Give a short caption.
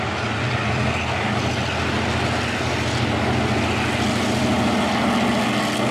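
EMD G22-CU diesel-electric locomotive passing close with its diesel engine running.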